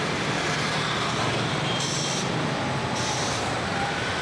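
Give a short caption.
Busy city street traffic: a steady mix of motorbike, car and bus engines passing.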